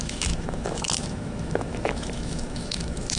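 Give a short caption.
A pomegranate being pulled apart by hand, the arils snapping loose from the pith and membrane in irregular small crunching, crackling clicks over a faint steady low hum.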